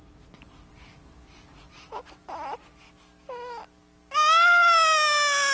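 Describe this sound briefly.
Newborn baby fussing with a few short whimpers.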